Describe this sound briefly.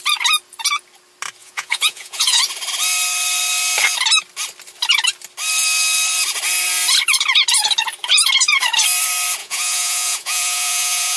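Immersion stick blender running in repeated short bursts, switched on and off several times, its blade churning soap batter (lye solution and oils) as it emulsifies for hot-process soap.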